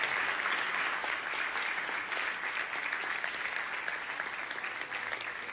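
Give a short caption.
Audience applauding, a dense patter of many hands clapping that fades gradually.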